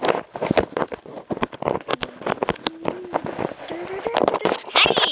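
Rapid clicks, knocks and rubbing of a phone camera being handled close to its microphone, with a brief drawn-out voice sound rising in pitch in the middle and more voice near the end.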